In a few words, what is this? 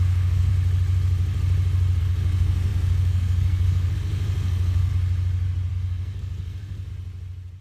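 motorcycle engine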